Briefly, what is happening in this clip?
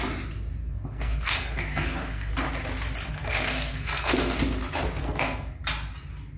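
Handling noise: paper packing and a cardboard box rustling, with scattered clicks and knocks of plumbing fittings and tools being picked up and set down.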